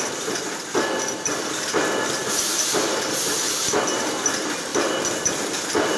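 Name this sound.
can trimming machine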